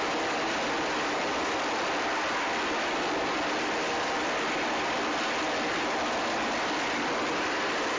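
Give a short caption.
MH-60 Seahawk helicopter's twin turboshaft engines and main rotor running, a steady, loud rushing noise that does not change.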